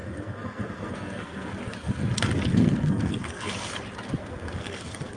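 Low rumble of a fishing boat under way, with wind buffeting the microphone, as a gillnet full of fish is hauled in over the side. The rumble swells louder about two seconds in, with a single sharp knock just after.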